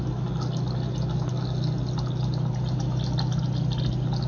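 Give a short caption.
Water circulated by a small pump, trickling and bubbling through tubing into a tank over a steady low hum, with fine dripping ticks.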